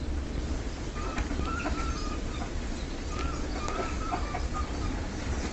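Birds calling in the background: short, wavering notes repeated every second or so, over a steady low rumble.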